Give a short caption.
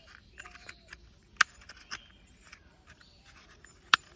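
Hard plastic toy auto-rickshaw parts being handled and pressed together: light rubbing and tapping of plastic.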